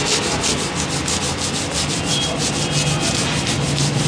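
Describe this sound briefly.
A multi-pronged handheld scalp massager and fingers rubbing through damp hair on a scalp, making a steady, dense crackling rustle.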